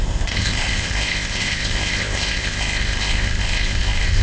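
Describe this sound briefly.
Noise from a mountain bike ride: wind rumbling on the camera microphone.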